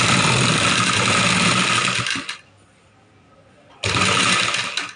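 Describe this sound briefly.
Sewing machine stitching through blouse fabric.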